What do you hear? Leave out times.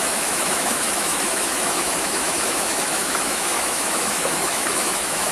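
Shallow rocky stream running over stones and small rapids: a steady rush of water.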